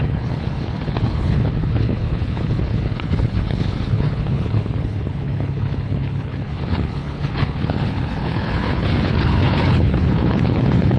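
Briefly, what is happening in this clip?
Kawasaki ER-6n's 649 cc parallel-twin engine running while the motorcycle is ridden, its pitch rising and falling with the throttle.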